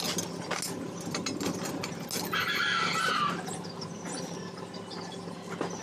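Light clinks and taps of a steel oil-palm harvesting sickle blade and its plastic handle being handled, with a sharp click a little over two seconds in and a brief scraping rasp just after it.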